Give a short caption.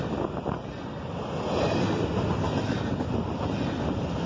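Steel wheels of a passing intermodal freight train's double-stack container and trailer cars rolling by at close range: a steady rumble with a regular clatter of wheels over the rail joints.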